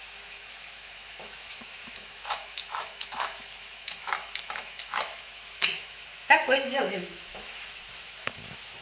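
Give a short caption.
Khvorost dough pieces deep-frying in hot vegetable oil in a pot, a steady sizzle. After a short break the sizzling goes on with scattered sharp clicks.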